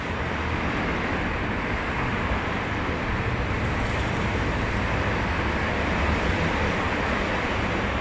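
City street ambience: a steady wash of traffic noise, fading out at the end.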